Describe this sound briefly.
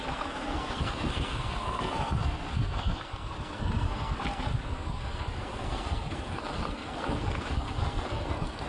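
Mountain bike rolling fast along a dirt singletrack: wind on the microphone over the rumble of knobby tyres on dirt, with irregular bumps and rattles from the bike over rough ground.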